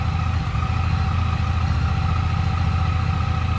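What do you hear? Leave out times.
Honda Rebel 1100's 1084 cc parallel-twin engine idling steadily.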